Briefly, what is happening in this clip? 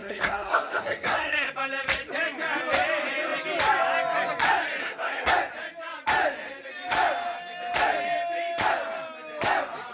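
Matam.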